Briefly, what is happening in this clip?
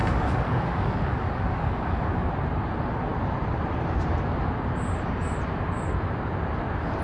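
Steady traffic noise from a city street.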